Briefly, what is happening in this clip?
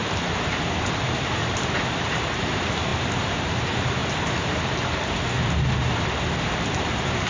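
Hail and rain falling steadily: an even hiss with scattered sharp ticks of hailstones striking.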